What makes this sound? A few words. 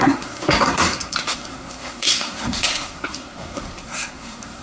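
arc welder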